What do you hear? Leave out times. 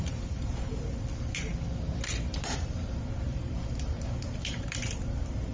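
Raw eggs being cracked and their shells pulled apart by hand over a stainless steel bowl: a scattered series of sharp shell cracks and clicks.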